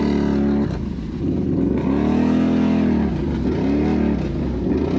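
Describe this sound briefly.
Can-Am Renegade XMR 1000 ATV's V-twin engine, fitted with an SLG megaphone exhaust, revved up and down again and again.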